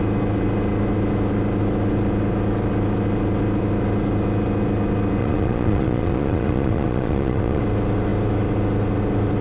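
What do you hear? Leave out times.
Schweizer 300C (Hughes 269C) light piston helicopter in cruise flight, heard from inside the cockpit: the engine and rotors run at a steady, constant pitch.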